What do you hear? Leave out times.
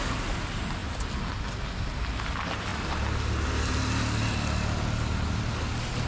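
A car driving past on a wet tarmac road.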